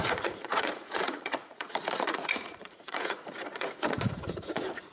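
Electrical wire being pulled through a hole in a plastic motorcycle trunk lid, an irregular run of quick scrapes and clicks as the wire and plastic rub and knock.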